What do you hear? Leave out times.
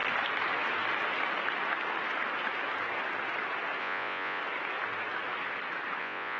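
Audience applauding.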